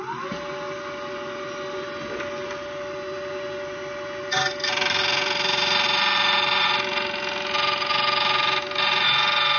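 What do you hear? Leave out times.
Battery-powered Xhorse Condor XC-009 key cutting machine.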